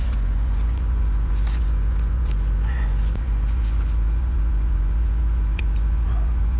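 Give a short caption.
The engine of the portable air compressor that feeds the air spade, running at a constant speed as a low, steady drone. A few sharp clicks stand out over it, fitting hand pruners snipping through small surface roots.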